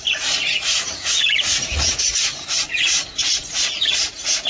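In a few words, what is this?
spray bottle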